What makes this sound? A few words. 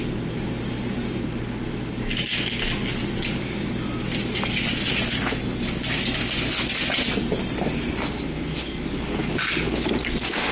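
ferret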